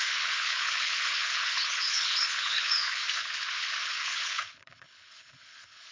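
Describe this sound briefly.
Steady hiss with a few brief high bird chirps over it.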